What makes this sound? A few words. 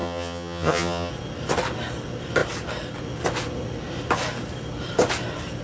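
exercise knocks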